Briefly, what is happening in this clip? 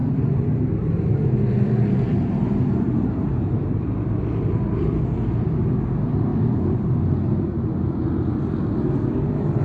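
A pack of BriSCA F1 stock cars' V8 engines racing round a shale oval: a loud, continuous, overlapping engine drone that stays fairly steady.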